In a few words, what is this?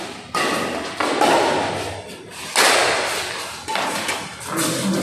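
badminton racket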